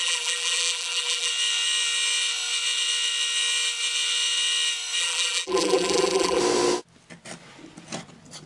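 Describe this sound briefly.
Metalworking on thin steel plate. A run of sharp metallic clicks and scrapes comes first.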